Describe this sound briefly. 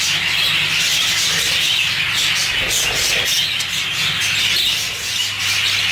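Budgerigars chattering, a continuous mix of many short chirps from several birds at once.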